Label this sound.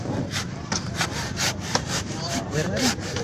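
scraping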